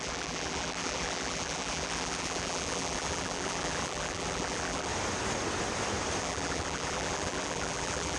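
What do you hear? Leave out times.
Creek water rushing through narrow channels carved in bedrock, a steady roar of small cascades and white water.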